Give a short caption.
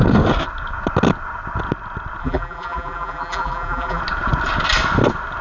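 Footsteps and handling knocks while walking out of an elevator and through a card-access door.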